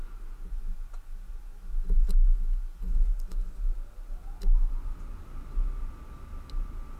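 Scattered small metallic clicks and ticks of a dimple pick working the pins of a Burg Wachter Boccia brass dimple padlock under tension. There are two duller low bumps from the lock and vise being handled about two and four and a half seconds in.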